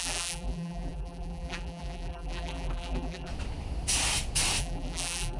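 Gravity-feed spray gun hissing in four short bursts as the trigger is pulled, one near the start and three in quick succession about four seconds in. These are light passes fogging 2K reducer over fresh clear coat to melt the new clear into the old at the blend edge.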